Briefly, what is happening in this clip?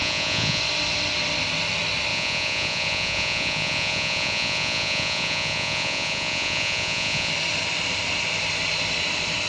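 Kingroon 3D printer running a print: the steady whir of its cooling fans and stepper motors, with a few steady tones over a hiss.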